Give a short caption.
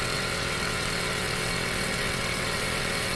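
1924 Johnson Model A 2-horsepower outboard, a two-cylinder opposed-twin two-stroke, running under load.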